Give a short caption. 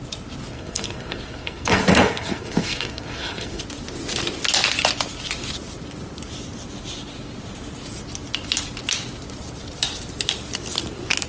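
Handling noise from hub-motor cables and their plastic wrapping.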